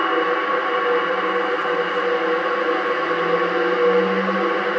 West Loop, Chicago, IL, USA - sign in union park
Two contact mics connected to sign in union park
8 November